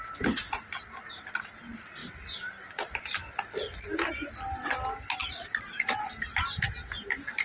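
Scattered, irregular light clicks and taps, like typing, from gray langurs picking food off a woven cot with their hands.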